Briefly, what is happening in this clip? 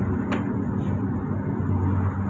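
Steady low hum of a commercial kitchen's extractor hood and gas burners.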